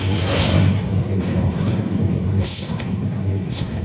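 Arc welder tacking titanium strips to a titanium tube frame: four short hissing bursts, one weld after another, over a low steady hum.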